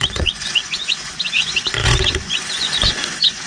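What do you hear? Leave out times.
Newly hatched chicks peeping: many short, high cheeps, soft and scattered throughout.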